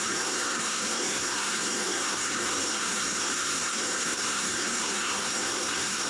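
KitchenAid stand mixer running steadily with a high motor whine, kneading a dense yeast dough in its steel bowl.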